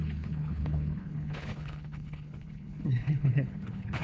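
A pickup truck's engine idling steadily, heard from inside the cab, with paper bag rustling as food is unpacked. A short murmur of voice comes about three seconds in.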